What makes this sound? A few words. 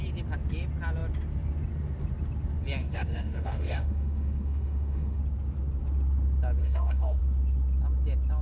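car interior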